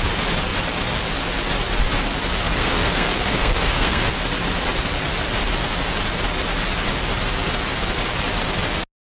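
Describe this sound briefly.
Steady hiss of recording noise with no speech, broken by a few faint short pops now and then.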